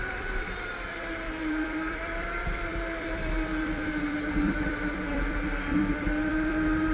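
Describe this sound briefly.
Go-kart motor heard from the driver's seat, running as one pitched note with overtones that holds steady.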